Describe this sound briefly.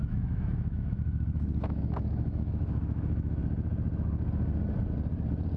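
Several motorcycle engines rumbling steadily in a group, among them a Triumph Thunderbird Storm's parallel twin.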